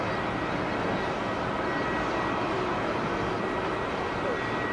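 Steady jet engine noise from a Boeing 747-400 airliner: an even rumble with a faint high whine on top.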